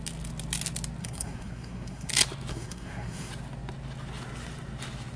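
Paper envelope and cardstock being handled: rustling and crinkling as the envelope's flap is opened and the cards inside are pulled out, with a sharp crackle about two seconds in and a smaller one near the end. A steady low hum runs underneath.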